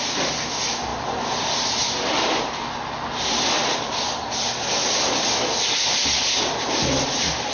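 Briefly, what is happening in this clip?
Sanding of a wall surface.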